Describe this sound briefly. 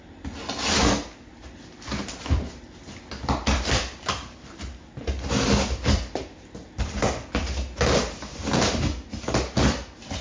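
Cardboard shipping box being slit open with a utility knife and its flaps pulled back: irregular scraping, tearing and knocks of cardboard.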